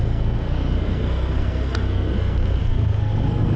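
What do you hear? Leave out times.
Motor scooter's engine running while the scooter is under way, a steady low rumble with wind rushing over the microphone.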